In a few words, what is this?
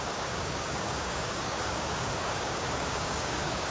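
rushing water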